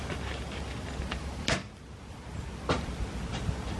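A single sharp knock about two seconds in, with a fainter tap about a second later, over a steady low outdoor background rumble.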